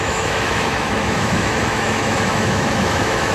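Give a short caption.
A heavy vehicle running.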